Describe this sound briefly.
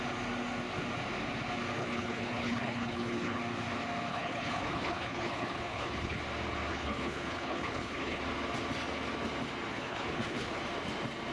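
A GB Railfreight Class 66 diesel locomotive and a long rake of biomass hopper wagons approaching and passing, with engine and wheels running on the rails.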